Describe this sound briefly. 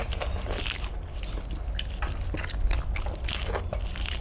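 Close-miked eating: a person biting and chewing pieces of whole desi chicken cooked in green masala gravy, eaten by hand, with irregular short crunching and tearing sounds.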